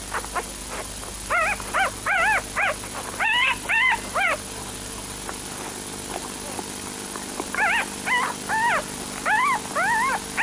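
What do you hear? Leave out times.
Newborn puppies whimpering and squeaking: many short, high cries that each rise and fall in pitch.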